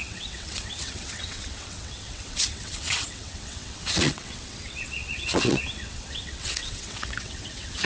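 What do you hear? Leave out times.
A small dog snorting hard with her nose down a mole tunnel.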